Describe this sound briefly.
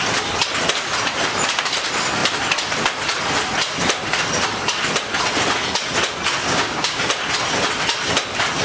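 Wooden hand loom clattering as it weaves: a steady, dense run of sharp clicks and knocks from the shuttle and the beater.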